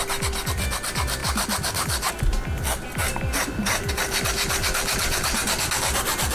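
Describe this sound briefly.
Cut edge of a small leather strip being sanded with a hand-held abrasive sanding stick: quick, regular rasping strokes of the abrasive on the leather, smoothing the rough edge before it is burnished.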